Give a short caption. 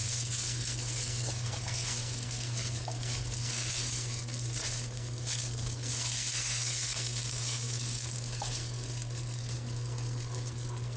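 Loose plastic disposable gloves crinkling in irregular bursts as hands cut and pull apart raw chicken, with a few small clicks of the knife on the cutting board, over a steady low hum.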